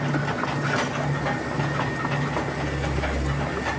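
Tracked excavator travelling, heard from inside its cab: the diesel engine running under load, a low drone pulsing about twice a second, with the steel tracks and cab clattering and rattling throughout.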